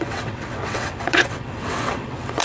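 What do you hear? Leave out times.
A screwdriver clicking and scraping in the screw recesses of a Swiffer WetJet's plastic body as small screws are backed out, with scattered taps and knocks from handling the plastic housing.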